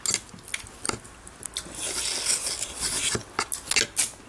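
Metal spoons and forks clinking and scraping on ceramic plates, a string of sharp clicks with the loudest about four seconds in. Eating noises fill a stretch of about a second and a half from about two seconds in.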